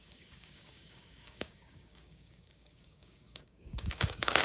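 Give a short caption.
Clear protective plastic film being peeled off a vanity mirror's glass by hand, crinkling and rustling in irregular bursts.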